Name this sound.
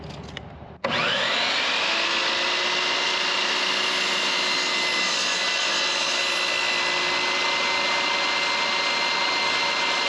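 miter saw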